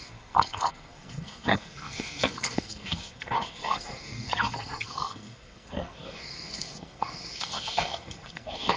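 Two dogs play-fighting, making short, irregular vocal noises as they wrestle.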